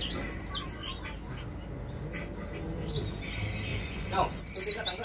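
Yellow-breasted white-eye (pleci) twittering harshly: a few scattered short falling chirps, then from about four seconds in a fast, loud run of sharp downward-sliding chirps.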